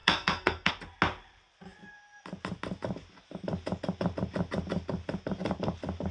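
Quick, even knocks of ginger being chopped on a cutting board, about five a second. A short run at the start and a longer one after a brief pause about two seconds in.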